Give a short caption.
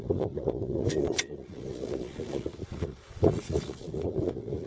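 Wind buffeting the microphone: a steady, gusting low rumble.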